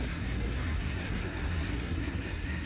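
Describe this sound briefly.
Loaded freight flat wagons rolling slowly past, with a low rumble and the wheels clicking irregularly over rail joints.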